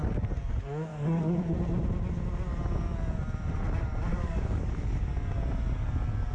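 Dirt bike engine revving up briefly about a second in, then running at a steadier speed with its pitch slowly falling.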